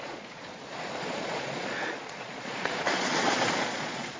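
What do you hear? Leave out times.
Rustling and crunching of dry leaves and brush underfoot as elephants and people walk through forest undergrowth, coming in swells, with a few sharp snaps.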